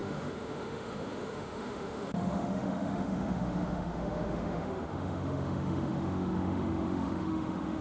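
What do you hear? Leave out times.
Mitsubishi Canter dump trucks' diesel engines working hard up a hill under full beds of sand, in a series of passes that change abruptly from one truck to the next.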